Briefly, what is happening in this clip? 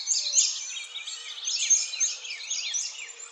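Dense bird chorus.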